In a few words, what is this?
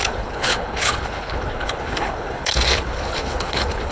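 knocks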